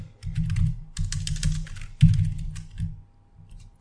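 Computer keyboard typing: a quick run of keystrokes, each a click with a low thud, stopping for about the last second.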